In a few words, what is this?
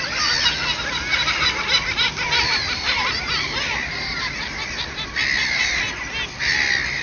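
bird colony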